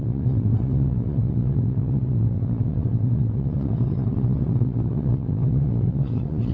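Steady cabin noise of an Airbus A350-900 climbing out after takeoff: the low drone of its Rolls-Royce Trent XWB engines mixed with the rush of airflow past the fuselage.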